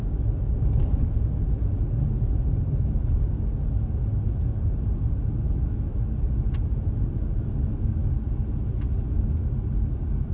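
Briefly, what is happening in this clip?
A car driving along a road, heard inside the cabin: a steady low rumble of tyres and engine, with a few faint clicks scattered through it.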